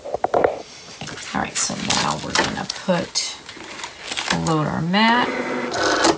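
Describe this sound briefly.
Rustling and crinkling of a gold foil vinyl sheet being handled and smoothed onto a plastic cutting mat, with scattered clicks and taps.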